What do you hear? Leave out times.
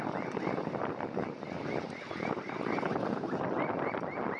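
Wind rushing over the microphone of a moving bicycle, mixed with passing road traffic, rising and falling in level.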